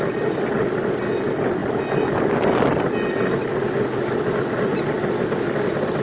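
Motorboat moving slowly at low speed: the 175 hp Mercury Black Max two-stroke V6 outboard running steadily under the wash of water along the hull, with one louder splash about two and a half seconds in.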